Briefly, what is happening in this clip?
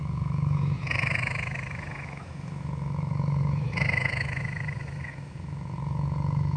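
Domestic cat purring steadily.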